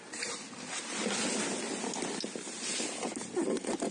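Handling noise inside a car cabin: rustling and scattered small clicks as a handheld camera is moved about and clothing brushes against the seat and trim.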